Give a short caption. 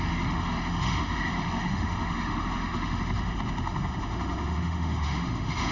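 Helicopter in flight: a steady, fast rotor chop.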